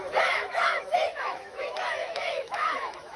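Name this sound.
crowd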